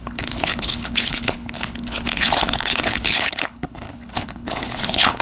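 Foil wrapper of a Pokémon Sword and Shield booster pack crinkling and tearing as it is pulled open by hand, in two spells of crackling with a short pause a little past the middle.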